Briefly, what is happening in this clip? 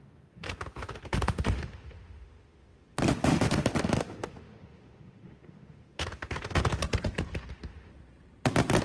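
Fireworks display in its final program.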